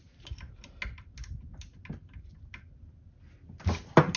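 Ratcheting wrench clicking in quick, uneven runs as it loosens the bolts on the output shaft housing of a gearbox, followed near the end by a few louder metallic knocks.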